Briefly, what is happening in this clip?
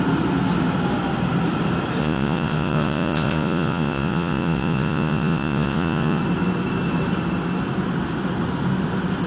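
Busan Metro Line 3 train running with a steady rumble and slowing as it pulls into an underground station.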